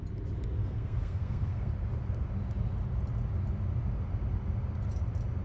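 Keys jingling on the ring as the ignition key of a Scion tC is turned, near the end, with no starter click and no cranking: the starter is not engaging at all. A steady low hum runs underneath.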